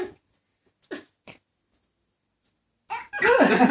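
Family laughter: after a quiet spell, a loud burst of hearty laughter breaks out about three seconds in and is still going at the end.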